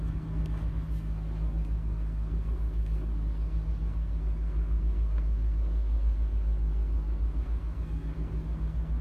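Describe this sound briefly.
Fishing boat's diesel engine running steadily as the boat comes alongside the quay.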